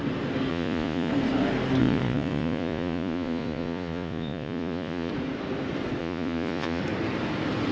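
Motorbike engine running at a low, steady pace while riding, with road noise.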